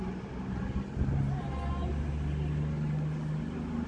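Diesel engines of a CrossCountry passenger train running with a steady low drone.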